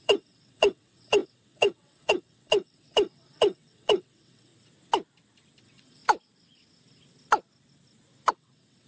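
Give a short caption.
Watercock calling: a run of short, sharp notes that each drop in pitch.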